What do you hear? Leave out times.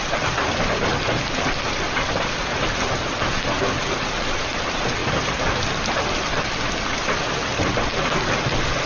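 Steady rain falling, a continuous patter of drops with a fluttering, uneven loudness.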